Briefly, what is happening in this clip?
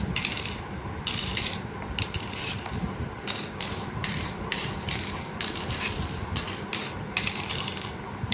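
Cowrie shells dropped one by one into the cups of a pallanguzhi board as a handful is sown round it.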